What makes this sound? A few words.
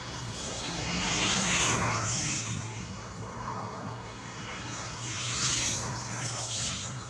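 engine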